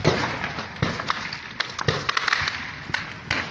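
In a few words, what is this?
gunfire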